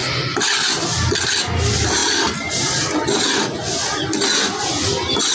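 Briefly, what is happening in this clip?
Hand brush and plastic dustpan scraping over a brick floor, sweeping up loose soil and dry debris in many short, irregular strokes.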